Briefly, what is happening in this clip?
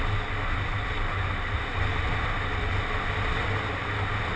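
Airflow rushing and buffeting over a GoPro HD Hero mounted on a Parkzone Radian RC glider in flight. It is a steady rush with a heavy low rumble that swells and eases a few times as the model's speed changes.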